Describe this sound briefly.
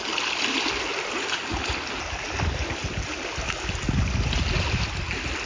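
Shallow seawater sloshing and trickling among rocks in a tide pool, swelling and easing several times. Gusts of wind rumble on the microphone now and then.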